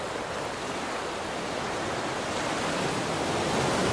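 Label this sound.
ocean waves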